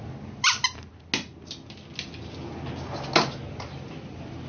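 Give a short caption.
A puppy's squeaky toy squeaking in short, sharp squeaks, about four in all.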